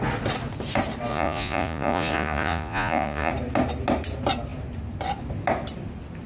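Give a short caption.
Knife chopping meat and tomato on a chopping board for soto.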